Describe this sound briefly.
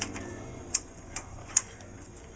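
A hand wrench clicking on a bolt as it is worked loose on a garden tractor's belt guard bracket. The clicks are scattered.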